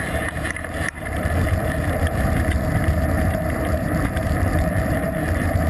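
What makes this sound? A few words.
wind noise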